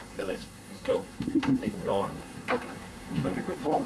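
Indistinct voices talking in a small room, with a few small knocks in between.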